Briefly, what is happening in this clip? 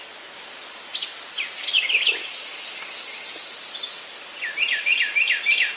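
Steady, high-pitched chorus of insects.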